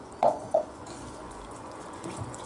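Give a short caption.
Evaporated milk poured from a measuring jug into a pan of mushroom sauce: a faint steady liquid sound.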